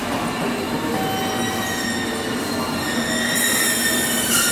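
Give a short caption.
JR Kyushu 813 series electric train pulling slowly away, with a steady low rumble.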